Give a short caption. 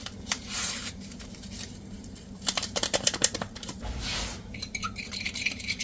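A small paper packet of chicken bouillon being torn open and emptied into a ceramic bowl of water: a run of crinkles and rustles with light clinks against the bowl.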